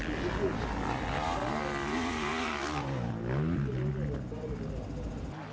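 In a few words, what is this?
motorcycle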